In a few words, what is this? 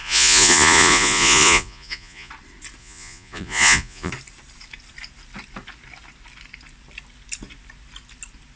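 noodle slurping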